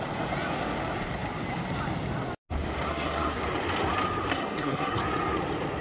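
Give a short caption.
Swamp Fox wooden roller coaster train running along its track, with people talking in the background.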